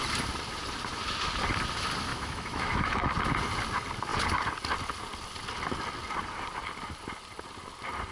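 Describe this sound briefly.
Wind rushing over the microphone of a camera on a moving mountain bike on a downhill dirt trail, with tyre noise on the dirt and the bike rattling over bumps.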